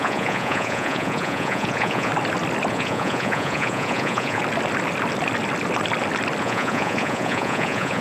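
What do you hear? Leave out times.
Shallow river rapids rushing over rocks and boulders, a steady rush of water.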